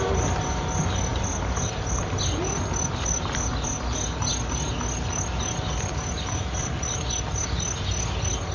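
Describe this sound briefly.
Crickets chirping in a steady, evenly pulsed high trill over a low steady rumble.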